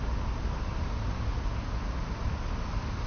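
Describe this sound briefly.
Steady outdoor city ambience of distant road traffic: a constant low rumble under an even hiss, with a faint steady high tone.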